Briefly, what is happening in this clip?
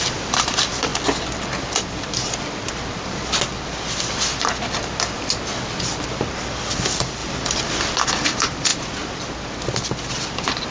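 Irregular small clicks and light rustles of hands handling paper craft materials: foam adhesive pop dots being peeled off their backing sheet and pressed onto a cardstock panel.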